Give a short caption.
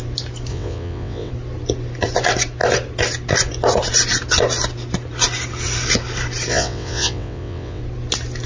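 Frozen cornstarch crunching as it is chewed close to the microphone: bursts of quick, crisp crunches with short pauses between.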